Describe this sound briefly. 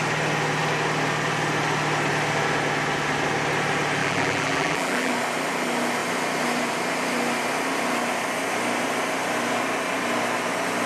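Wood-Mizer LT40 Hydraulic Wide band sawmill running steadily under power as it makes the next cut.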